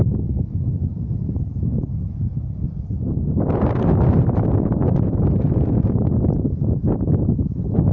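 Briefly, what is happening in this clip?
Wind buffeting a phone's microphone, loud and gusting, rising and falling.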